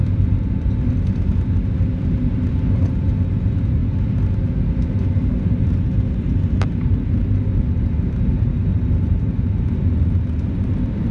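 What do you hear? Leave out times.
Cabin noise inside an Airbus A320neo at takeoff power: a loud, steady rumble of the turbofan engines and airflow through the takeoff run, lift-off and initial climb.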